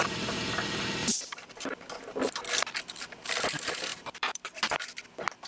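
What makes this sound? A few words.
fifth wheel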